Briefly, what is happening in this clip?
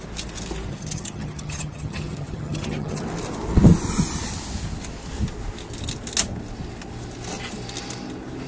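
Gloved hands handling and pulling a bundle of wiring cables behind a bus's front panel.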